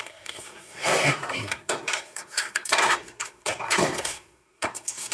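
Parts being handled and fitted inside a desktop computer case: irregular knocks, clicks and rustles as components and cables are worked into place.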